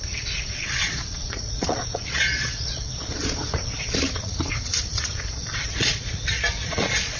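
Grass insects chirring in a steady high drone, with scattered light clicks and rustles like footsteps in dry ground cover. A sharp click a little over five and a half seconds in is the loudest sound.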